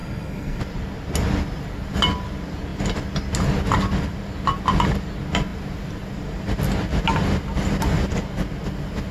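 Scattered light metallic clicks and clinks from a Keihin FCR carburetor being handled and turned over, a few ringing briefly, the sharpest about one and a half, four and a half and six and a half seconds in.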